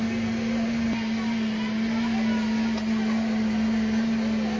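A loud, steady machine hum held at one low pitch, over background noise.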